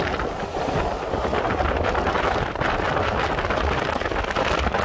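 Steady wind rushing over the microphone, with the road noise and low rumble of a 2007 Ford Ranger driving on pavement.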